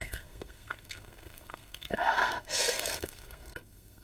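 Close-miked mukbang eating sounds: a person chewing fried tilapia and rice eaten by hand, with small wet mouth clicks and two louder noisy bursts about two seconds in.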